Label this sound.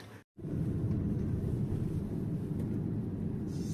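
car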